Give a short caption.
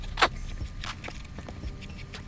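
Shoelace and sneaker handling: irregular rustling with many short clicks and ticks as a flat lace is pulled through the eyelets of an Air Jordan 6.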